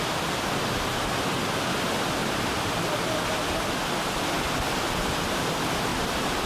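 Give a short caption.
Waterfall pouring into a pool inside a cave.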